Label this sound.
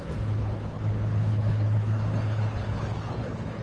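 truck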